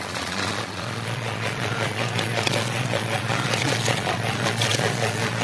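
Rice grains being tipped from a steel tray into a pot of boiling broth, pattering and spattering into it over the hiss of the boil. Under it, from about a second in, a steady low hum runs throughout.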